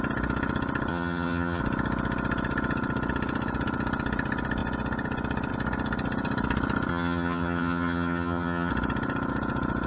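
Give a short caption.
Engine of a small motorized outrigger fishing boat (bangka) running steadily as the boat cruises, an even, unchanging drone.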